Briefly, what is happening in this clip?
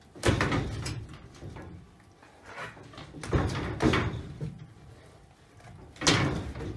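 Wire-mesh cage panel rattling and banging in several loud, sudden bursts as a young lioness tugs at a toy held against the wire.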